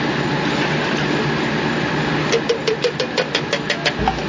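Fuel poured from an outboard engine's fuel filter cup into a drinking glass, heard as a quick, even run of about a dozen short splashes over a second and a half, about two and a half seconds in, over a steady background hum.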